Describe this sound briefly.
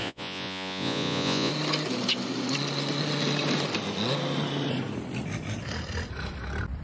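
Backhoe loader diesel engine running under load.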